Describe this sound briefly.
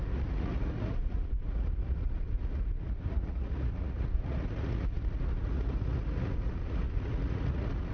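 Tractor engines running steadily.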